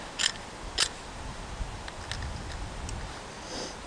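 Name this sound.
pistol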